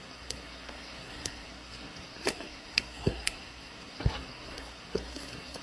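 Handling noise as loose wires are worked into a strobe's connections: about eight small clicks and taps at irregular spacing.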